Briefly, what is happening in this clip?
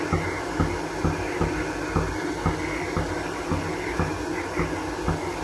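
Water simmering in the base of an open pressure cooker on a lit gas burner.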